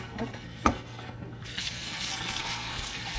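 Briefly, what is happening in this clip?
Water running in several spells, stopping and starting, with sharp clinks of dishes and cutlery in between.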